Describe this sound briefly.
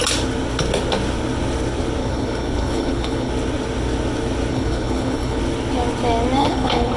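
Steady hum of a Stago Start 4 coagulation analyzer and lab room, with a few sharp clicks.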